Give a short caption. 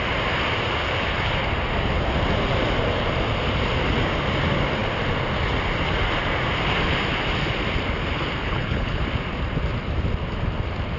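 Steady rush of wind on the microphone, mixed with tyres rolling over a rough gravel path.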